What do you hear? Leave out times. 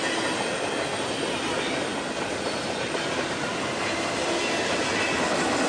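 Double-stack intermodal well cars of a freight train rolling past, a steady noise of steel wheels on rail with thin high wheel squeals coming and going.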